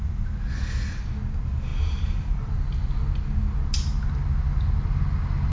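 A person breathing audibly, with a breath drawn in about a second in and another soft one near two seconds, over a steady low room hum; a short sharp click about four seconds in.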